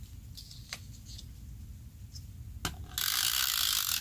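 Tombow adhesive tape runner drawn across a piece of card, its gears whirring for about a second near the end, just after a single click.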